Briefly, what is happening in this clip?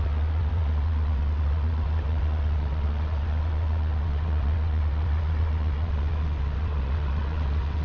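A steady low engine drone under a haze of wind and water noise, slowly growing louder.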